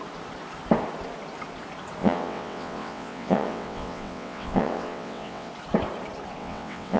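Water dripping at an even pace, one drop about every one and a quarter seconds, seven in all.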